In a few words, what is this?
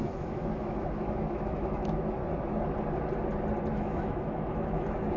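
ship engine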